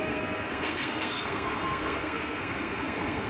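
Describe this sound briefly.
ED74 electric multiple unit approaching and passing close by, growing steadily louder, with a steady high whine.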